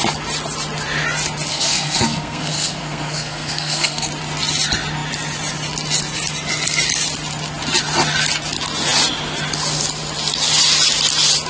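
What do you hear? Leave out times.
Cardboard packaging of a TV box being handled and opened.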